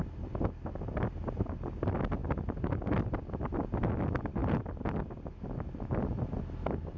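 Wind buffeting the microphone on a moving small boat, in irregular gusts over a steady low rumble.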